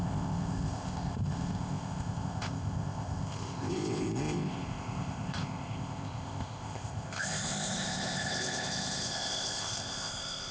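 Electric motors of a robot cooler running with a steady low hum, a single knock about a second in, and a higher whine joining about seven seconds in.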